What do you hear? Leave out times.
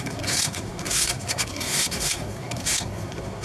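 Kitchen scissors snipping through apple, cutting it into chunks: a long run of short, crisp snips at an uneven pace, with small pauses between cuts.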